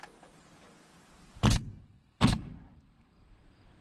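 Nail gun firing twice, about three-quarters of a second apart, driving nails through a wooden batten strip into barn siding.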